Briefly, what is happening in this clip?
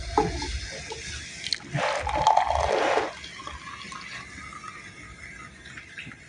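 Hot milky tea poured from a metal pot into a ceramic mug.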